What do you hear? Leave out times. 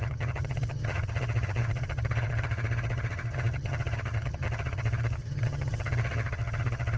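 Microlight trike engine and propeller running steadily in flight, with a constant low drone shot through by irregular rattling clicks: the noise of a broken exhaust baffle.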